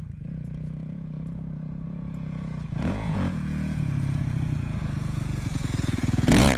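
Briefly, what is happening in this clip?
Dirt bike engine running and revving up and down over and over as it rides a sand track, with several louder swells of revs.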